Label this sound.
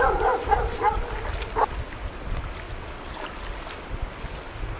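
dog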